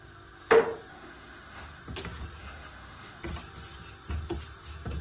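Kitchen clatter while cooking: one sharp knock about a second in, then several lighter knocks and taps.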